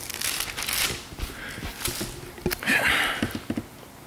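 Thin Bible pages being turned by hand, with irregular rustles and crinkles and a few soft knocks.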